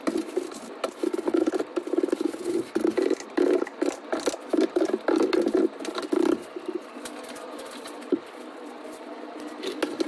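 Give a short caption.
Fingers rubbing and smearing black pigment across a drawing surface.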